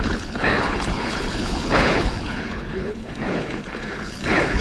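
Radon Jab enduro mountain bike rolling fast down a dry dirt and gravel trail: a steady rush of tyre noise and wind over the action camera's microphone, swelling a couple of times as the bike picks up speed over bumps.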